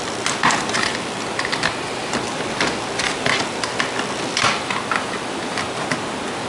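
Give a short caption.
Irregular small clicks, snaps and taps of plastic parts and a pry tool as an Acer Aspire One D250 netbook's palmrest and touchpad are pried off its case.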